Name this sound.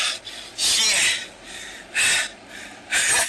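human voice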